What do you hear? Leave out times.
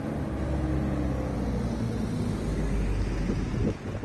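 Street traffic.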